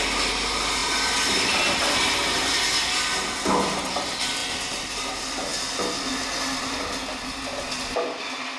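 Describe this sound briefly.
Ribbed steel rings of a towed triple land roller rolling over concrete: a loud, continuous rattling grind, with a few louder clunks along the way.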